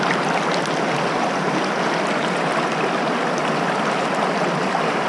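Shallow stream running over stones: a steady watery rush, with a few faint small splashes as a hand lifts a rock out of the water.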